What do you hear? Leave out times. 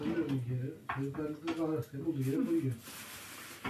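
Kitchen clatter of cooking: a spatula working in a frying pan on the hob and dishes and utensils knocking, among people talking, some in high-pitched voices.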